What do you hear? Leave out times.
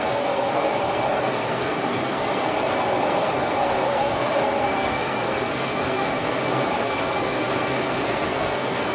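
Inside an F/A-18 Hornet's cockpit, the jet's twin engines and the rushing airflow over the canopy make a steady, loud rushing noise with a thin high whine running through it. It swells and eases slightly a few times as the jet manoeuvres.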